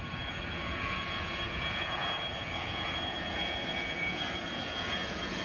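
Engines of a Garuda Indonesia twin-engine jet airliner passing low overhead on approach, a steady loud jet rumble with a thin high whine over it, in heavy rain and gusting wind.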